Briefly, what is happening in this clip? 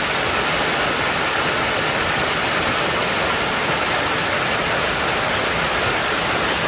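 Steady rushing of water tumbling over creek cascades.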